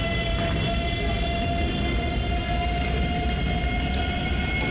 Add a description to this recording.
Electric passenger train, LPV 1804 from Ljubljana, SI to Opcine, IT at 10:01. Sežana train station. Recorded with ZOOM H5 and LOM Uši Pro, Olson Wing array. Best with headphones.